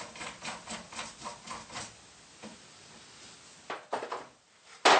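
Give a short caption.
Steel sockets and hand tools clinking as they are picked through and tried on the bearing puller's bolt to find its size.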